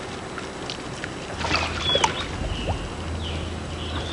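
Small fishing boat on a lake, with a steady low hum starting about one and a half seconds in and a few clicks around the same time. Short high chirps, like birds, come and go over it.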